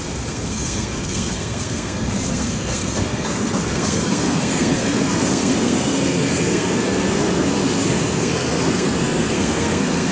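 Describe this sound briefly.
Freight wagons of an engineers' train rolling past at speed: a steady rumble of steel wheels on rail with a running clatter of wheels over the track.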